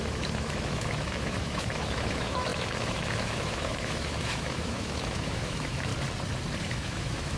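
Fish frying in oil in a wok over a wood fire: a steady sizzle with fine crackles as vegetable pieces are dropped into the pan.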